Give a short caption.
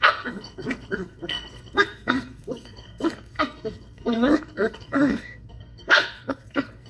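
Shetland Sheepdog puppy barking at a bottle in repeated short barks.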